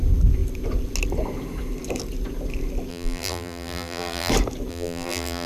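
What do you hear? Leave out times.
Small clicks, taps and rustles of hands working a deeply swallowed jerk bait's treble hooks out of a small bass, close to the microphone.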